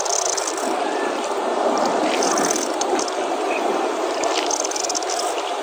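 Steady rush of water from a shallow river riffle, a small whitewater chute, heard from a drifting raft.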